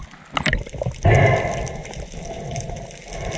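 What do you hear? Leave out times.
Underwater water noise against the camera housing.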